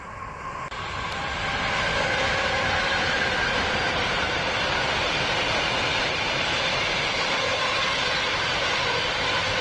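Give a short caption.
Long freight train of hopper wagons passing on the rails.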